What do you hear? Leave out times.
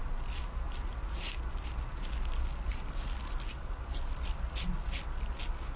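Fingers rubbing and scratching through wet hair on the scalp during a salon hair wash: runs of quick scratchy rustles, with a few sharper clicks and a steady low hum underneath.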